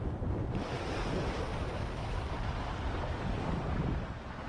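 Sea surf washing against the shore, with wind blowing across the microphone: a steady, loud rushing noise.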